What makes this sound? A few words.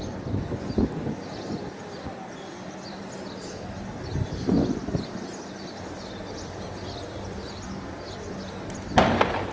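crowd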